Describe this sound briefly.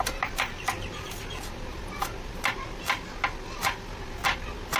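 Chef's knife slicing a small red onion on a wooden cutting board.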